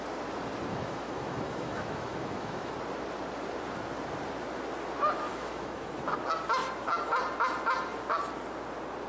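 A run of about ten short bird calls in quick succession, a few per second, starting about halfway through, with one more near the end, over a steady background hiss.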